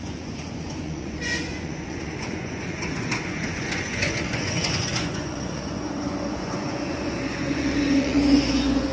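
A heavy vehicle rumbling past, its droning engine note growing louder near the end.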